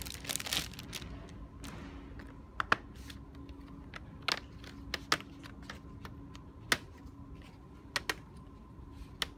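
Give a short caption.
Plastic laptop screen bezel being pried off by hand: a series of sharp clicks as its clips snap loose.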